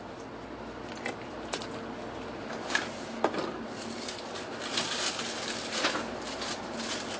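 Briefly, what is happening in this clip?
Clear plastic sandwich container being handled and its lid pressed shut: a scattered string of sharp plastic clicks and crackles.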